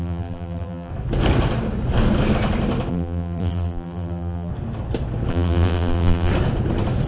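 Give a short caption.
Steady low engine and road rumble heard from inside a moving city bus.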